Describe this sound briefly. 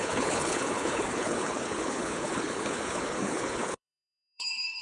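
Shallow river water rushing and splashing over rocks.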